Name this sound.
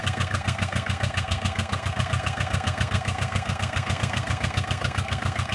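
diesel engine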